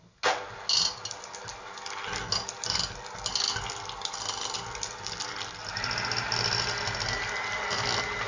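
Electric hand mixer switching on about half a second in and beating a block of softened butter in a stainless steel pot, its wire beaters clattering and scraping against the metal. From about halfway on the motor runs more steadily with a faint whine as the butter breaks up.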